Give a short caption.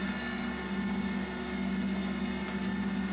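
LIP 515 horizontal-spindle surface grinder running, its wheel grinding a hardened steel parallel on a magnetic chuck while the table traverses, on a very light pass of five thousandths of a millimetre. A steady motor hum with a constant high whine and hiss.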